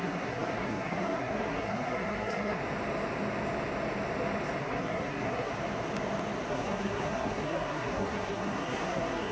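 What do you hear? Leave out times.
Steady jet airliner cabin noise during the descent: a constant rumble of engines and airflow, with a low hum and a higher steady tone running through it.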